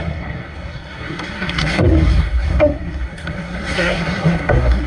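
Ice hockey play on a rink: scraping skate noise with sharp clacks and knocks of sticks and puck several times, and a loud heavy thud about two seconds in.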